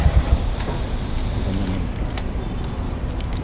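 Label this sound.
motorcycle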